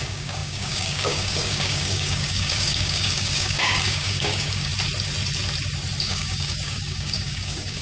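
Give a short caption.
Chopped onions and green chilli frying in butter and oil in a pot, with a steady sizzle as they are sautéed to a light pink.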